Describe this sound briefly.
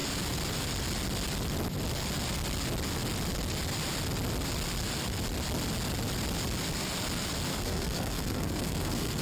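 Loud, steady rush of a large waterfall pouring down a rock face close by, with wind noise on the microphone.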